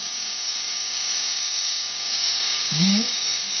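Steady electrical mains hum with a hiss, and a short faint voice sound about three seconds in.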